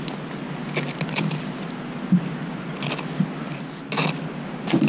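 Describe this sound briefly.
Fillet knife cutting down along a bass's rib cage, making short, irregular crunching and scraping clicks, about eight of them.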